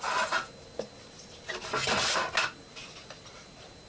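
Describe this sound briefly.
The hard plastic flasher head of a Vexilar FLX28 portable ice-fishing unit being fitted back onto its case: scraping and rattling.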